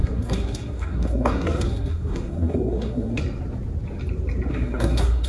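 Feral pigeons pecking seed from bowls: faint, irregular clicks and taps of beaks striking the bowls and seed.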